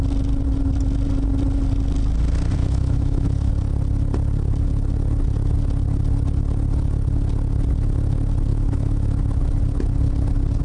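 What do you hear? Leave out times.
Citabria's propeller-driven aircraft engine running steadily at low power while taxiing, heard loud from inside the cockpit.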